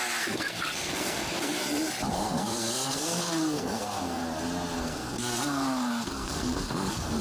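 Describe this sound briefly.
Off-road vehicle engine revving hard, its pitch rising and falling over and over.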